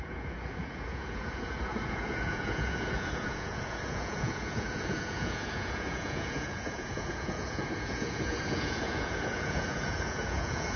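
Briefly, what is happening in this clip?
NJ Transit Comet V commuter train passing slowly, its steel wheels rumbling on the rails with faint high squealing and clicking over rail joints.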